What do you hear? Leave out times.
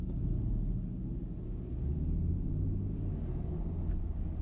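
Steady low rumble of car engine and road noise, heard from inside a moving car in city traffic.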